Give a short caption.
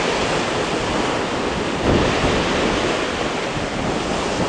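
Sea surf washing against the shore, with wind buffeting the microphone.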